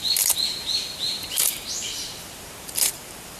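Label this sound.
cicada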